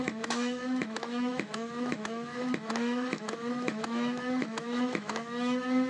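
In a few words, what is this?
toy blaster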